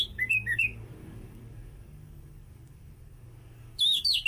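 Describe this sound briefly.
Orange-headed thrush singing.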